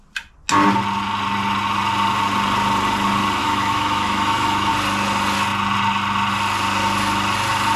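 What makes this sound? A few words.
bench polisher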